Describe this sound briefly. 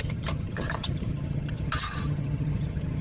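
A car tyre rolls slowly over a plastic toy truck, crushing it with bursts of sharp cracking and crunching over the low rumble of the car on asphalt. After a sudden cut, the tyre rolls over a row of thin chrome-coloured plastic discs with a run of crackling snaps.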